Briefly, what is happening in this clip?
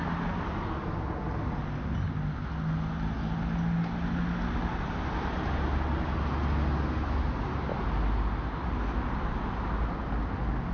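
City street traffic: cars driving past with their engines and tyre noise, a steady rumble that swells as vehicles go by.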